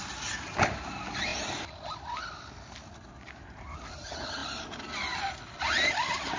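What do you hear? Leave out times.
Brushless electric RC monster trucks, a Redcat Avalanche XTE on a 4S battery among them, driven in bursts: the motor whine rises and falls several times. A few sharp knocks come through.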